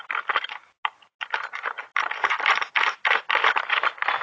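Metal bike-rack parts and a spanner being handled during assembly: an irregular run of clicks and rattles that gets busier about halfway through.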